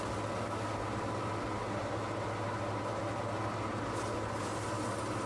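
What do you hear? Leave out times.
Puffball mushroom slices frying in butter in a pan.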